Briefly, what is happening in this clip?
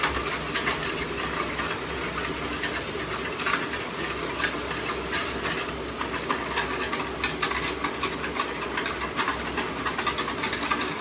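Wire whisk beating a milk mixture in a stainless steel bowl: a continuous, fast scraping clatter of wire against steel through the liquid.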